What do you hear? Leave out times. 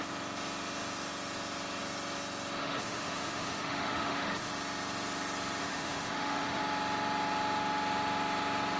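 Compressed-air spray gun hissing as etching primer is sprayed, the hiss easing off for short pauses several times, over a steady mechanical hum.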